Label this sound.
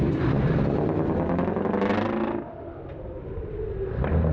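truck engine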